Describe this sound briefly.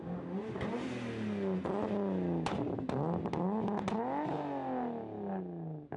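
Drift-car engines revving hard, the pitch climbing and falling again and again.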